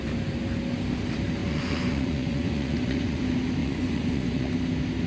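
Fire engine's motor running steadily, a constant drone whose pitch creeps slightly higher, over a low rumble.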